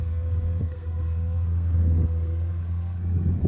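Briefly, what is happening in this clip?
Komatsu PC210 hydraulic excavator's diesel engine running steadily, with several short knocks and scrapes as the bucket digs into the soil.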